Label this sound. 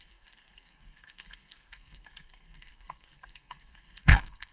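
speargun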